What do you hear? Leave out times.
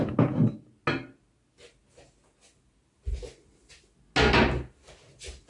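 Handling noise from a white steel PC case and its front glass panel.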